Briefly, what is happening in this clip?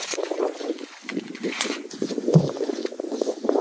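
Footsteps crunching on gravelly ground and camping gear being handled.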